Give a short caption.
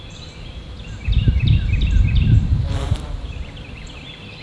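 Small songbirds chirping in short repeated trilled phrases, on and off throughout.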